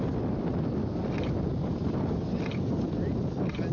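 Wind buffeting an outdoor camera microphone: a loud, steady low noise, with a few brief faint higher sounds scattered through it.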